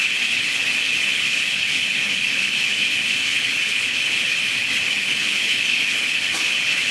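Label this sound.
cross-cut saw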